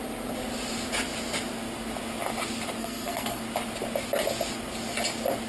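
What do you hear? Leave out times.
A few light clicks and clinks of hand tools being picked out of a socket tray on a workbench.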